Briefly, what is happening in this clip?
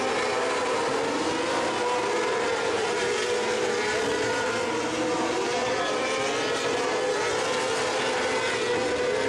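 Several mini sprint race car engines running hard together, their pitches rising and falling over one another as the cars lap the dirt oval.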